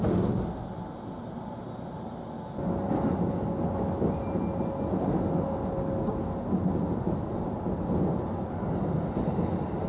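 A single thump right at the start as the electric train's sliding doors finish closing, then after about three seconds the train sets off and runs, its running noise rumbling inside the carriage, with a steady whine for a few seconds as it gets under way.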